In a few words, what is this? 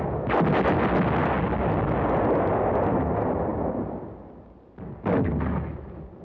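artillery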